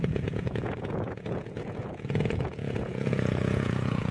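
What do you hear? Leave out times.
Trials motorcycle engine running at low revs, its pitch rising and falling with small throttle changes as the bike is ridden slowly over rocks and up a dirt bank.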